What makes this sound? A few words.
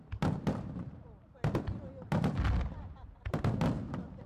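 fireworks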